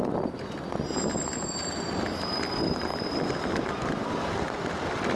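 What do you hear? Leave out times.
Riding noise from a bicycle on a city street: steady tyre and road noise with frequent small knocks and rattles over bumps.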